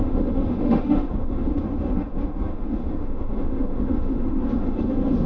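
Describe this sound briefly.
JR West 221 series electric train running, with a steady rumble of wheels on rail.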